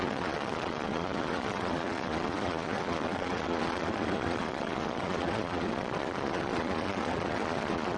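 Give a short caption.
Motorcycle cruising steadily at about 40 mph: a continuous rush of wind on the microphone over the engine and road noise, with no change in pace.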